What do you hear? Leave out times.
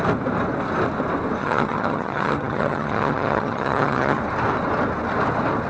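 Welger AP 53 conventional small-square baler running off a Fordson Dexta tractor, with the tractor engine and the baler's pickup and plunger working steadily as straw is fed into the pickup.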